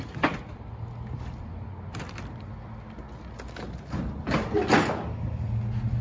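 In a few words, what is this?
engine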